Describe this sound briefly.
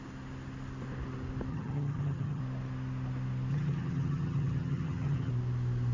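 Small electric trolling motor running with a steady hum as it pushes the canoe along.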